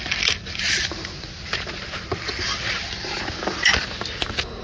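Two sharp plastic clicks about three seconds apart, with a few small handling knocks after the second, from a portable battery charger being handled: its power plug and switch are being worked to charge the wheel loader's flat battery.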